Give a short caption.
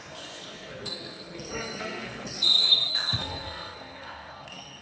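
Volleyball being played in an echoing gym.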